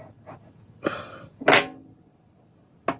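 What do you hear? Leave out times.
Scattered metallic clicks, taps and clinks of valve-train parts being handled and fitted on a Ford 427 medium-riser cylinder head.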